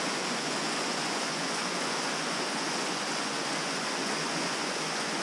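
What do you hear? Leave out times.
Rushing mountain-creek water.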